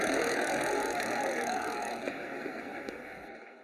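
Stadium crowd noise from a football match, a broad mass of voices cheering, fading steadily away and cut off shortly before the end.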